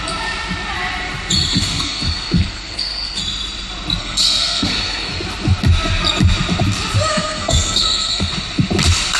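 Basketball game on a hardwood gym floor: irregular thuds of a ball bouncing and players' footsteps, with short high squeaks and faint voices. The loudest thuds come about five and a half seconds in.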